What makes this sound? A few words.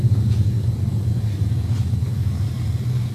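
vehicle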